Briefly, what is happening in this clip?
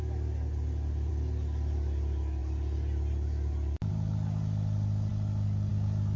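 Parked Ferrari engines idling in a steady low drone.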